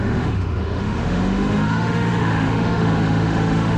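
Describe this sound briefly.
Off-road vehicle engine running under load on a snowy trail, its pitch rising and falling again and again as the throttle is opened and eased off.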